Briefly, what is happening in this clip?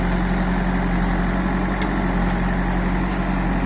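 Diesel engine of a JCB 3DX backhoe loader running steadily under load as it digs and scoops soil.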